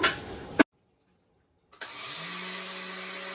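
A couple of clicks as the blender jar is handled, then, after a second of silence, a countertop blender motor starts up, its hum rising briefly in pitch before settling into a steady run as it grinds soaked rice and urad dal into dosa batter.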